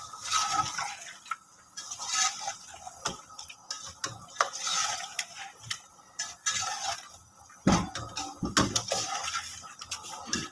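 Beef chunks and ground spice paste sizzling in hot oil in an aluminium pot while a slotted spatula stirs and scrapes them, with repeated knocks and clicks of the spatula against the pot.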